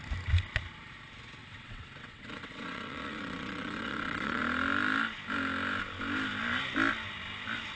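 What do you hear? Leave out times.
Dirt bike engine revving up and down over and over as it rides a rocky trail.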